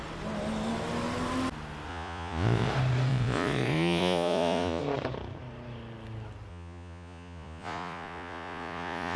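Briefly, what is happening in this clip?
Several short clips of sports car engines accelerating hard away, including a BMW M3 and a Porsche 911 GT3. Each exhaust note climbs steeply in pitch as the revs rise, and the sound cuts abruptly from one car to the next.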